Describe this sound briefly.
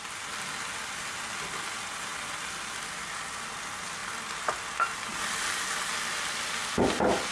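Diced vegetables stir-frying in a frying pan: a steady sizzle with scattered clicks and taps of a wooden spatula against the pan.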